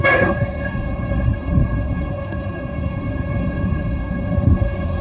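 Diesel freight train led by NR class diesel-electric locomotives rumbling as it moves off and comes closer. A short, high-pitched horn toot sounds just after the start.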